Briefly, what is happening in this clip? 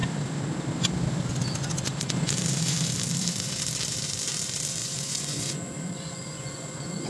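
Stick welding: the electric arc crackles and sizzles steadily as it burns on the pipe joint.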